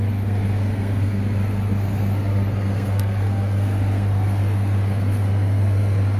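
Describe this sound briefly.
Steady low electrical hum, like a refrigeration compressor or mains hum, unchanging throughout, over a faint background hiss.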